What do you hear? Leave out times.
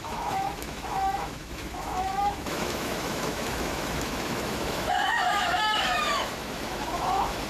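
Chickens clucking in short repeated calls.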